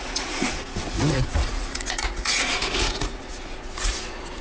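Cardboard box and card packaging being handled: scattered light clicks and rustles, with a sharp thump about one and a half seconds in.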